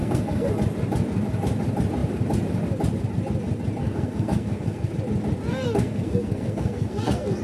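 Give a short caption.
Busy roadside background.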